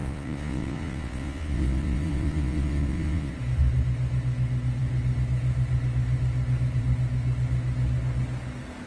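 Small electric drive motor of a motorised Schwerer Gustav railway-gun model humming as it works the screw-driven shell-loading mechanism. The hum drops to a lower, steady, slightly pulsing pitch about three seconds in and stops shortly before the end.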